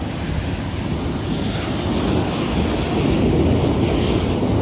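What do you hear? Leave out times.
Steady, loud rushing roar of a wildfire burning through trees and buildings, with a venting propane tank flaring nearby.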